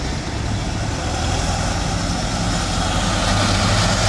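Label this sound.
tractor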